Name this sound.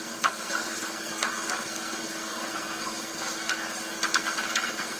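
hammer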